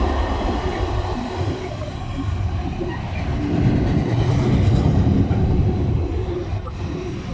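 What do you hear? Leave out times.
Diesel-hauled container freight train passing close by.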